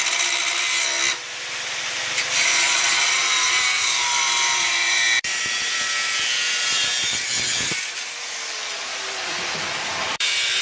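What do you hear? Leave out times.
Sandpaper rubbed by hand over a knife handle in quick back-and-forth strokes.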